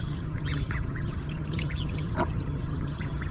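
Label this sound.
duck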